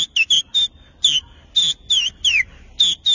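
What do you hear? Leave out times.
A man whistling through a surgical face mask.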